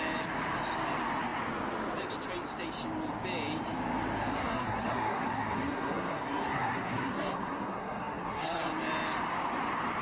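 Road traffic on a street: a steady noise of cars driving past, with a car passing close by near the end.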